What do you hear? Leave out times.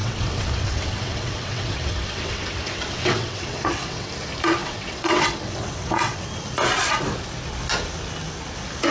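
A spatula knocks and scrapes in a kadhai as jackfruit pieces are stirred into frying masala, with a sizzle underneath.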